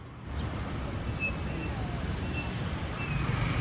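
Street traffic: a steady wash of passing vehicles sets in about half a second in, with an engine's low hum coming up near the end.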